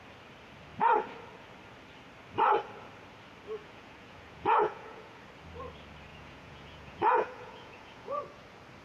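A dog barking: four loud single barks spaced about two seconds apart, with a few much fainter short calls in between.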